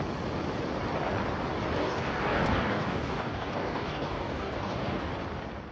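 Hurricane-force wind blowing hard through palm trees, one dense, steady rushing noise that swells to its loudest about halfway through.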